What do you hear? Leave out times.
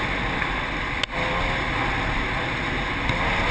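Enduro dirt bike engine heard through a GoPro housing, revving up and down as it rides a rough trail, with a few sharp knocks from the bike jolting over bumps.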